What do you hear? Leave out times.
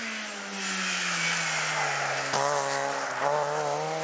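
Rally car's engine passing on a special stage.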